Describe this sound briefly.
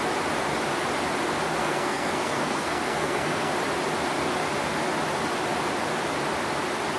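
Steady sound of rain, an even hiss that does not change.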